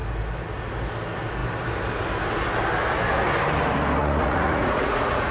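A road vehicle driving past on the street: its noise builds gradually, peaks about three and a half seconds in, then fades away.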